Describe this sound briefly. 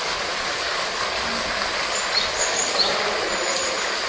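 Steady outdoor background noise of water moving and splashing in a polar bear pool, with faint short high chirps scattered through it.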